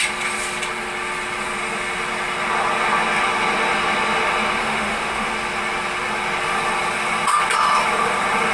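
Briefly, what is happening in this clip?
A television's sound heard across a small room during a quiet, wordless passage of a film: a faint soundtrack under a steady hum, with scattered small clicks.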